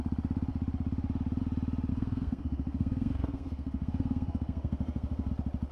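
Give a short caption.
Single-cylinder trail motorcycle engine running at a steady pace, its firing pulses even.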